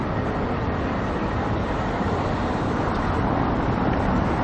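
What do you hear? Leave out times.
City street ambience: a steady wash of traffic noise with indistinct voices of people around.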